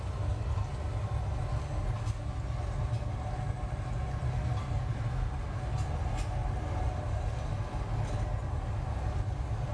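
Steady low rumble of a moving vehicle heard from inside its cabin, with a few faint rattles and clicks.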